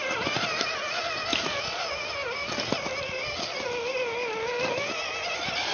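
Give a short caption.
Electric motor and gear drive of an Axial SCX10 II Trailfinder 2 RC crawler whining, its pitch sliding up and down with the throttle, with scattered clicks and knocks of the tyres and chassis on loose rocks.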